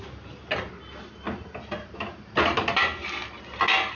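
Stainless steel pot and its steel bowl lid being handled: a few light knocks, then louder metal clanks with a brief ringing about two and a half seconds in and again near the end.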